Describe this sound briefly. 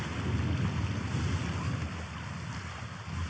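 Gusty wind buffeting the camera's microphone outdoors in freezing mountain weather.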